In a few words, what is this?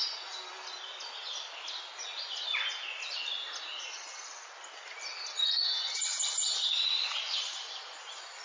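songbird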